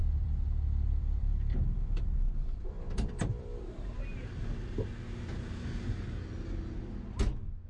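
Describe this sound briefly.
Work truck's engine and road noise heard from inside the cab while driving.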